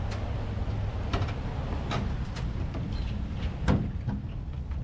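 A tow vehicle pulling a loaded boat trailer up a concrete launch ramp: a steady low engine and road rumble with scattered rattles and clunks from the trailer. The loudest clunk comes a little before four seconds in.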